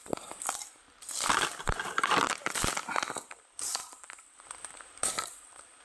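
Dry grass stalks and brush crackling and snapping as someone pushes through thick overgrowth. The snaps come irregularly and are loudest about one and a half to two and a half seconds in.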